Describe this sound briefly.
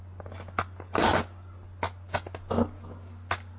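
Hands handling and opening a cardboard fingerboard box: irregular clicks, crinkles and knocks.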